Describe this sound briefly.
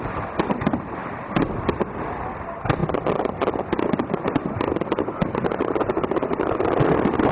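Aerial fireworks display: many shells bursting in rapid succession, a continuous barrage of bangs and crackling.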